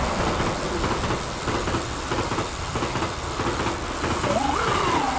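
Loud, steady rushing noise of a train going by, with a short tone that rises and falls again near the end.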